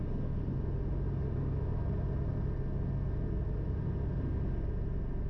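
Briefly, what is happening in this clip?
Agusta AW119 helicopter's single turboshaft engine and rotor running, heard from inside the cockpit as a loud, steady rumble.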